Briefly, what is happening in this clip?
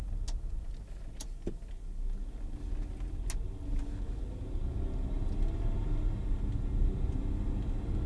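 Car driving on a city road: a steady low rumble of engine and tyre noise.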